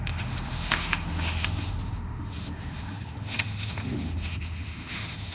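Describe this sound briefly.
A sheet of origami paper being folded by hand: rubbing and rustling as fingers press and run along the folds, with a sharp crackle of the paper now and then.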